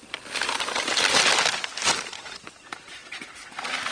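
Dry concrete mix with gravel in it hissing as it pours out of a paper sack into a plastic bucket, the sack crinkling and rustling as it is shaken out. There is a sharp knock about two seconds in, then quieter scattered rustling.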